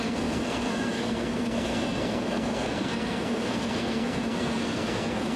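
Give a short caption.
Freight train of covered hopper cars rolling past at speed: steady noise of steel wheels running over the rails, with a steady hum underneath.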